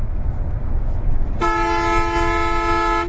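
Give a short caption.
Steady low engine and road rumble heard from inside a moving bus.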